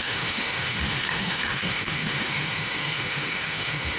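Wooden rolling pin rolling seed-topped dough on a marble countertop: faint rubbing with scattered light clicks, and a soft thump near the end.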